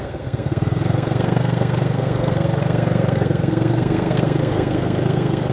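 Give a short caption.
Small motorbike engine running at low speed along a rough dirt track.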